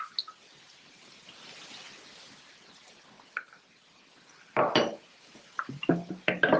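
Kitchen handling sounds: a couple of light clicks just after the start, then a run of short knocks and clinks from about four and a half seconds in, as the SodaStream bottle of freshly shaken smoothie and a drinking vessel are handled.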